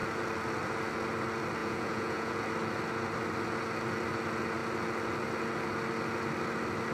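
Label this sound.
blender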